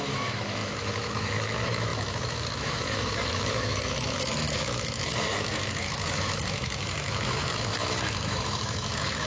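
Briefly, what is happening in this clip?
Several small demolition-derby cars' engines running and revving together, with a couple of thumps as the cars ram one another.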